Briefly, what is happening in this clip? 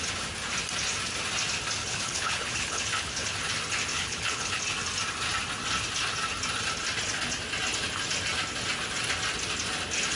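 Hail pelting down in a thunderstorm: a loud, steady, clamorous rattle of countless small hailstones striking the balcony floor and railing.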